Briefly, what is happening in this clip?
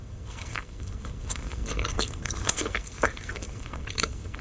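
Close-miked chewing and biting of a hot dog in a bun topped with mac and cheese, with many small, irregular mouth clicks.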